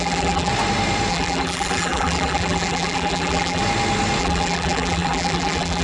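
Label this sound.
truck engine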